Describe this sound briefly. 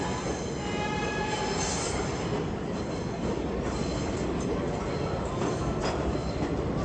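Vintage R33/R36 'Redbird' subway train running through an underground station.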